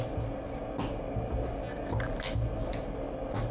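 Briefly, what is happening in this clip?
Trading cards in plastic sleeves and rigid holders being gathered and handled on a tabletop.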